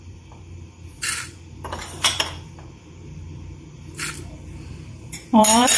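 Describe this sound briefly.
Metal teaspoon scooping instant coffee granules from a jar and tipping them into a plastic beaker, with a few light clinks and scrapes of the spoon on the jar.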